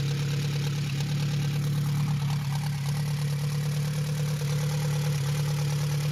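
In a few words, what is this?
motorcycle engine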